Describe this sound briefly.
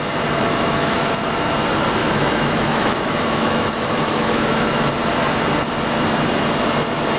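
Steady machinery noise of an aluminium wheel forging hydraulic press line: a continuous hiss with a low hum and a few held tones that come and go, at a constant level.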